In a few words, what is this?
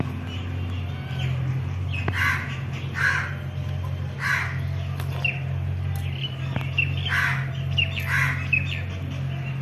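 bird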